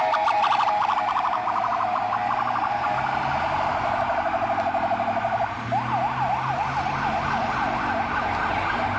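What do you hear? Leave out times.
Fire engine sirens: one winds up in a long rising wail.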